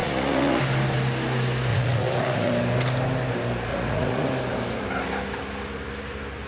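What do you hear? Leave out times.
Mitsubishi Lancer Evolution's turbocharged four-cylinder engine revving up and down over and over as the car is held in slides on a very slippery, water-covered skid pan, the pitch rising and falling with each throttle change.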